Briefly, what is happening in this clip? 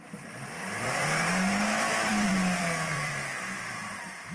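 Suzuki Sierra Samurai's engine revving hard while the 4x4 climbs through deep mud on its rear wheels alone, its front axle broken.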